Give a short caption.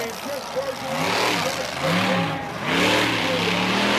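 Monster truck's supercharged V8 revving hard and repeatedly, rising and falling in pitch.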